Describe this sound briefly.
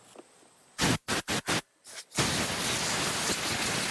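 Compressed-air blow gun with a long nozzle hissing.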